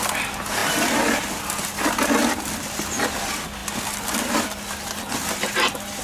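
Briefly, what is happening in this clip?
Tools and gloved hands raking and scratching old soil out of a large Scots pine bonsai's root ball, with irregular crackling and scraping as roots and substrate are pulled loose.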